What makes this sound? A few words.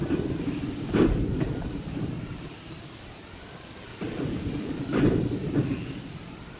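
machine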